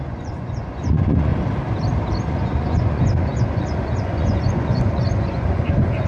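Outdoor traffic ambience: a steady distant rumble of road vehicles, broken by a few low thumps. Over it a short, high chirp repeats about three times a second.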